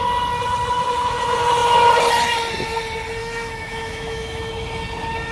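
Remote-control speed boat's motor whining as it runs across the water. It gets louder and passes about two seconds in, with a brief hiss of spray, then its pitch drops slightly and it carries on steadily.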